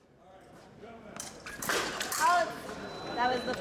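Voices in a large hall, with a few sharp clicks or clacks among them, fading in over the first two seconds.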